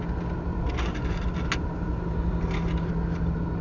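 A few light plastic clicks as a Bluetooth cassette adapter is handled, over a steady low hum.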